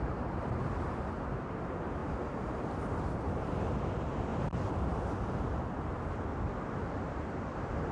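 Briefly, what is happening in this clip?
Stormy sea surf crashing and washing up a sand beach in strong wind, a steady rushing noise with a deep rumble from wind buffeting the microphone.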